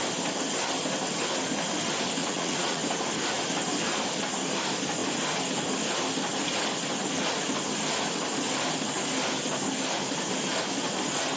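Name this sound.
stamping press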